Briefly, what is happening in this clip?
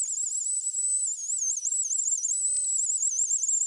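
Router in a router table running with a high-pitched whine as a plum-branch handle blank is fed past the bit, the pitch dipping again and again as the bit bites into the wood.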